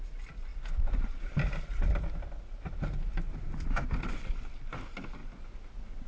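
A canoe being boarded from a rocky shore: a series of hollow knocks and thumps against the hull, the heaviest about one and two seconds in, with water sloshing around the boat.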